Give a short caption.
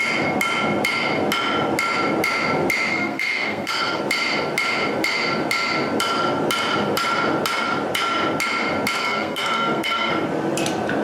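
Hand hammer striking a red-hot steel blade blank on a steel plate anvil, each blow ringing.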